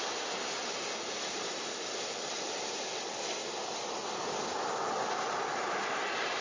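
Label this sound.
ocean waves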